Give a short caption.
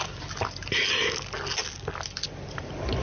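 Close-miked eating sounds of fufu with ogbono and ewedu soup: chewing with many short mouth clicks and smacks.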